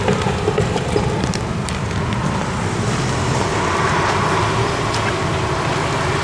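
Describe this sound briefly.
Road traffic: a vehicle passes.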